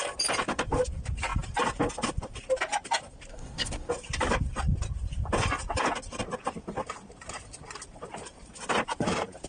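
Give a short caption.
Roof tiles knocking and clattering, irregularly, as they are handed up, handled and set in rows on wooden roof battens, with a few short ringing clinks among the knocks.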